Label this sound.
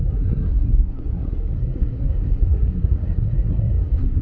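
airplane cabin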